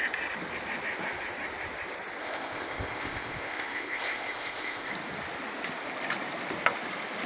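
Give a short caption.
Steady rush of a shallow, stony river.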